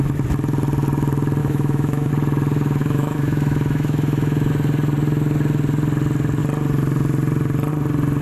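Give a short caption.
Motorcycle engine running steadily on the move.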